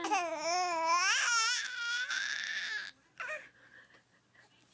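Baby vocalizing: long high-pitched, cry-like wails whose pitch slides up and down, stopping about three seconds in, then one short call.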